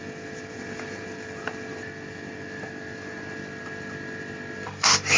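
A faint steady electrical hum, then near the end a sudden loud thump and a short scuffing rustle as a ball of potato dough is patted flat by hand on the floured tabletop.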